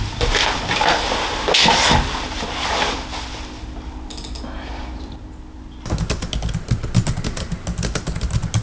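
Typing on a computer keyboard: scattered key clicks at first, a quieter pause, then fast continuous typing from about six seconds in.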